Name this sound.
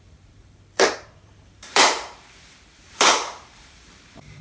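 hand clap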